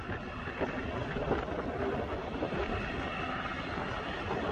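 Passenger airliner's engines running loud and steady, a dense rush of noise with a faint high whine in the second half.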